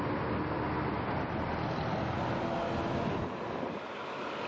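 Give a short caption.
Mercedes-Benz coach's rear-mounted diesel engine running hard as the bus drives close past and on up a hill.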